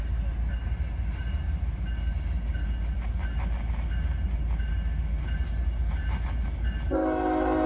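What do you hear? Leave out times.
CSX freight locomotive air horn sounding three blasts as the train approaches a grade crossing, the last blast the longest, over steady low rumble and the ringing of the crossing-signal bell.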